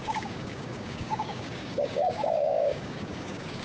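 Spotted dove cooing: a couple of faint short notes, then about two seconds in a louder phrase of two short coos and a longer drawn-out coo.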